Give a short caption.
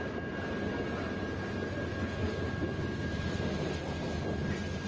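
Freight train of covered hopper grain cars rolling past: a steady rumble of steel wheels on the rails, with a thin, steady high-pitched wheel squeal running through it.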